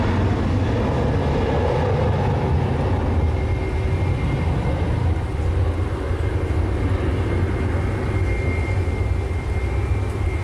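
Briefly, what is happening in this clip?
Boeing 737-800's twin CFM56-7B turbofan engines at takeoff power during the takeoff roll, a loud, steady jet noise.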